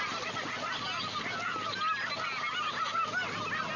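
Churning water from a netted school of fish thrashing at the surface, under a steady din of many overlapping short, wavering calls.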